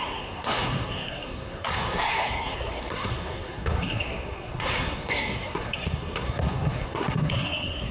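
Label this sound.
badminton racket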